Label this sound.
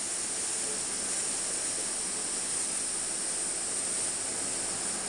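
liquid nitrogen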